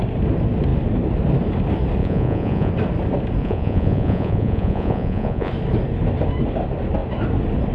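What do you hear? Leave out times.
Diesel railcar running along the line, heard from inside the passenger cabin as a steady rumble of engine and wheels on the rails.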